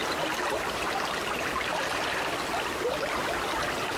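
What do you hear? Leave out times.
River water flowing past the bank: a steady rush of moving water that swells and eases a little, dotted with small splashes and gurgles.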